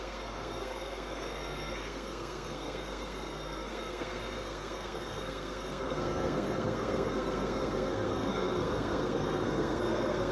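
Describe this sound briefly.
Homemade jet engine running steadily at around 30,000 rpm: a loud combustion rush with a turbine whine that drifts slowly up and down in pitch.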